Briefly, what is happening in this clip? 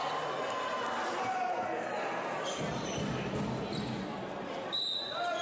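Handball game in an echoing sports hall: the ball bouncing on the court with short knocks throughout, under players' and spectators' indistinct shouting.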